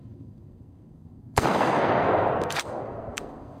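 A single 12-gauge slug fired from an Ithaca Model 37 pump shotgun about one and a half seconds in, its report echoing for about a second. A few short clicks follow as the slide action is worked.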